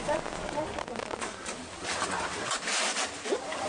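Rustling and clicking close to the microphone, like cloth brushing against the camera, with one sharp crack about two and three-quarter seconds in and a brief hiss after it. A single Russian word is spoken faintly.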